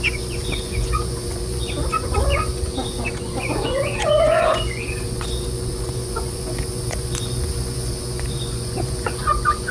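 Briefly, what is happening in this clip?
Hens clucking softly as they feed on a corn dog.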